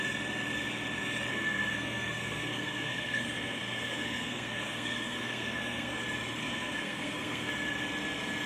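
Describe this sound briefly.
Diesel engine of a heavy road-building machine running steadily.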